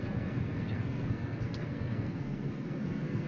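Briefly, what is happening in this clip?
Claas Lexion 8700 combine harvester heard from inside its cab while cutting and threshing wheat. Its engine and threshing machinery make a steady low rumble.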